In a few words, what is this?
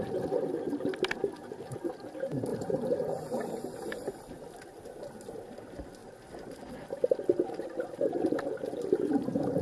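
underwater bubbles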